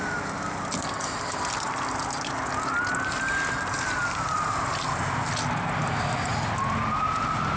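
A siren wailing slowly up and down, about one rise and fall every four seconds, over a steady low hum.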